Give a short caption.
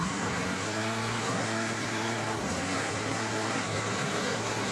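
An old jeep's engine is held at high revs as the jeep churns through a deep mud pit.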